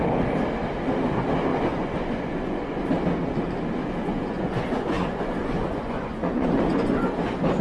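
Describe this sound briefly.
JR Kyushu 811 series electric multiple unit heard from on board as it slows.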